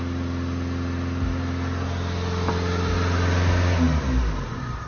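Toyota Corolla wagon's four-cylinder engine running steadily, revved up for a couple of seconds about halfway through, then the revs fall away near the end.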